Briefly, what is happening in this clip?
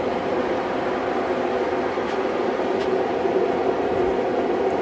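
A steady mechanical hum made of several even tones, with a few faint clicks.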